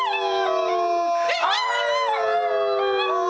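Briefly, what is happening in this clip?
Small dog howling: a run of long howls, each sliding down in pitch, one after another with barely a break.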